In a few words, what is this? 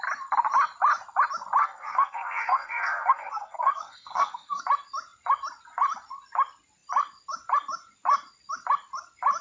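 waterhen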